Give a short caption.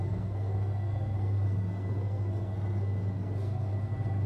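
Commercial bakery dough mixer running, its motor humming steadily while the kneading hook churns a large batch of dough in the steel bowl.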